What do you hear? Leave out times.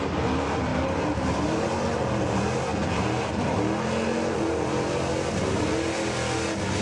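1941 Chevy mega mud truck's engine revving hard as it churns through a mud bog, the pitch swinging up and down with the throttle.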